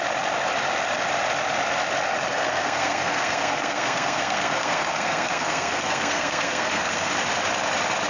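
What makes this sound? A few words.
aircraft engine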